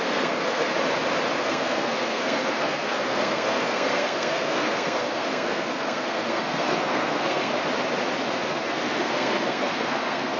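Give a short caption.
Steady rushing roar of the Montmorency Falls waterfall, running high with spring meltwater.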